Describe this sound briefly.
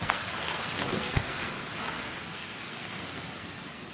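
Sea waves.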